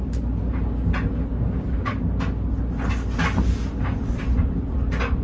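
Banvil/Envirofan Silver Line industrial ceiling fan running at speed with a steady low hum, broken by irregular light clicks about one or two a second.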